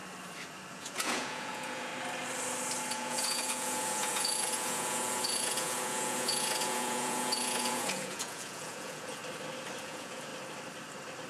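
Cylinder honing machine running a plateau brush up and down a bore of a VQ35 engine block: a steady motor whine under a high hiss that pulses about once a second with each stroke. It starts with a knock a second or two in and stops about seven seconds later. This is the final plateau pass that takes the peaks off the crosshatch.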